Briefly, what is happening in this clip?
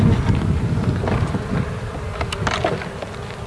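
Honeybees buzzing in an open hive while combs are handled, with scattered knocks and clicks of wood on wood.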